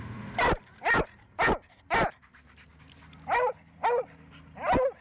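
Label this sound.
dog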